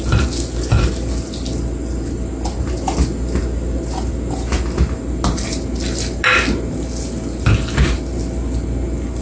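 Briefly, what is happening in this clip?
Spatula scraping and knocking against a glass mixing bowl as ground beef mixture is scooped and packed into a bell pepper: scattered soft clicks and knocks.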